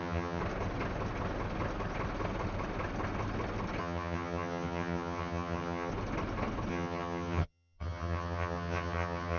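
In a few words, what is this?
boat engine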